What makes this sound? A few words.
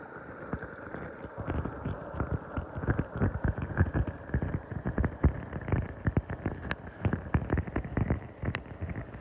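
stream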